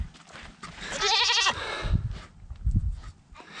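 A goat bleating once, a loud quavering call of under a second starting about a second in, followed by a few soft low thumps.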